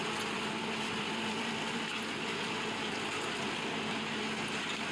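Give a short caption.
Massey Ferguson 3070 tractor's diesel engine running steadily under load, pulling a three-furrow Kverneland plough.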